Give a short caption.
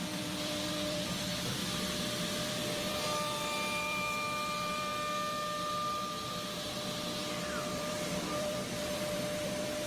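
PADE five-axis CNC router running with its dust extraction blowing steadily.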